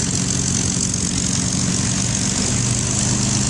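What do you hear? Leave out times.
Piston engines of P-51 Mustang fighters idling as they taxi, a steady low drone with propeller noise. The engines are Packard Merlin V-12s.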